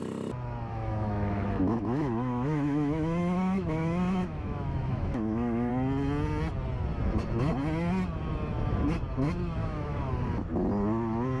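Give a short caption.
Yamaha YZ125 single-cylinder two-stroke motocross engine revving.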